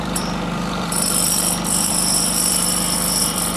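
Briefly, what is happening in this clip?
Westinghouse iGen4500 inverter generator's single-cylinder four-stroke engine running steadily.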